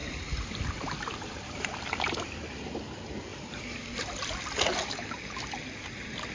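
Swimming-pool water sloshing and trickling as a hand-held skimmer net is swept through it and lifted out, with a few sharp clicks along the way.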